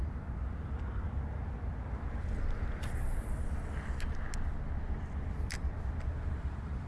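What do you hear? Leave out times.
Wind buffeting an action camera's microphone on a kayak: a steady low rumble that swells and eases, with a few light clicks.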